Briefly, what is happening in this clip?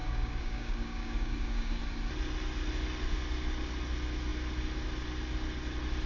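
Small outboard motor running under way, pushing the boat along with water rushing past the hull.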